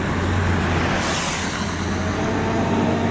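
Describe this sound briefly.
City transit buses driving out past one after another, with engine drone and tyre and road noise.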